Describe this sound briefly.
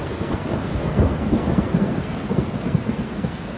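Heavy rain falling steadily.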